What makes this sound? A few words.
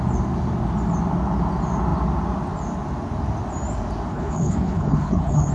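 car exhaust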